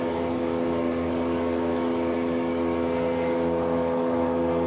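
Steady machine hum made of several held tones over a low rumble.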